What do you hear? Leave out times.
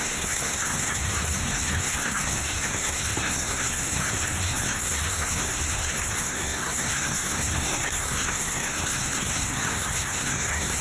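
Steady rain falling on garden shrubs and lawn: an even hiss with the patter of many individual drops.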